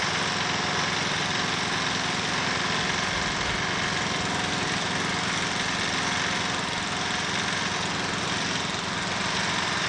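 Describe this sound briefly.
Small portable petrol engine unit running steadily at a constant speed, a lawnmower-like drone.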